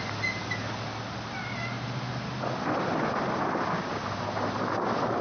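Rolling thunder rumbling in about halfway through and growing louder toward the end.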